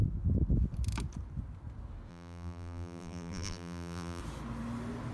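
Hand ratchet on a spark plug socket and extension clicking and knocking as a spark plug is turned, ending with a sharp click about a second in; a few faint clicks follow.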